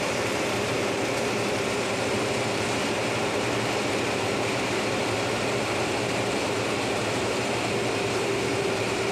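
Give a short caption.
Sugarcane harvester running steadily while cutting cane: a loud, continuous engine and machinery drone.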